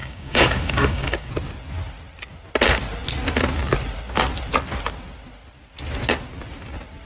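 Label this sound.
chalk chewing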